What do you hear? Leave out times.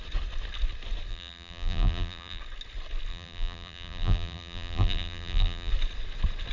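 A mountain bike rolling fast down a dirt singletrack: a constant low rumble of wind on the camera microphone and tyre noise.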